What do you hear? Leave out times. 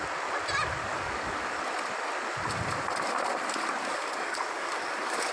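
Shallow river running over stones.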